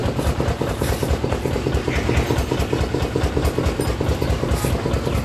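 A motor or engine running steadily with a fast, even pulse.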